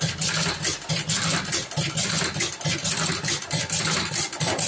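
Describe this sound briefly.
Electric thick-cigarette rolling machine running continuously, its injector mechanism clattering in a fast, even rhythm as it packs tobacco into paper tubes.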